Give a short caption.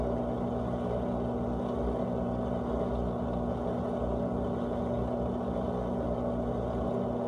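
GE dishwasher running its wash cycle: the pump motor hums steadily, with a constant low tone over the noise of circulating water.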